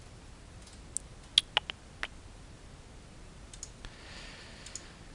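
A few sharp clicks and keystrokes on a computer mouse and keyboard, in two short clusters, one about a second in and another about three and a half to four and a half seconds in, over low room noise.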